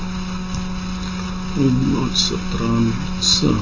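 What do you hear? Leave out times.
Steady electrical mains hum on the headset microphone's line, with quiet muttered speech in short stretches over it.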